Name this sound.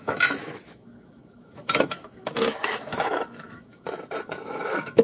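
ratchet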